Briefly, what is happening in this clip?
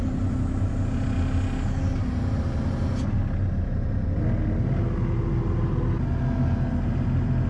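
ASV RT-40 compact track loader's diesel engine running steadily under load as the machine travels, heard from inside the open cab.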